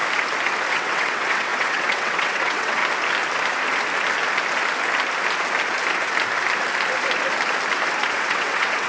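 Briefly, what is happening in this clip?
A large crowd giving a sustained standing ovation, clapping steadily throughout, with a few faint voices mixed in.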